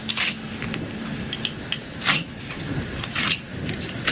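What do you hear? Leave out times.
Fillet knife cutting and scraping along an alligator gar's hard, armoured scales, making irregular sharp clicks and scrapes.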